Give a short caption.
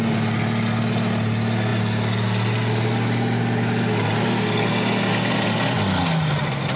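International 460 tractor's six-cylinder engine running at a steady speed.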